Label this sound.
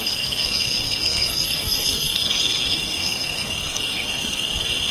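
night chorus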